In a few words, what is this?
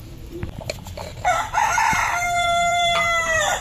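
rooster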